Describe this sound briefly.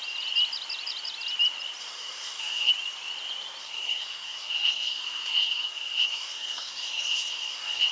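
A dense chorus of frogs making a continuous, high-pitched shrilling that pulses at one pitch, with a few faster, higher trills over it now and then.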